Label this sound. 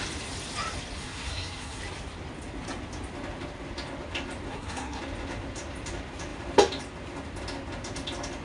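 water tap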